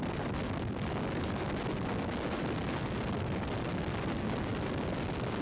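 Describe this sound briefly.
Steady rush of wind over the microphone mixed with the running and road noise of a Yamaha motorcycle being ridden at a constant pace.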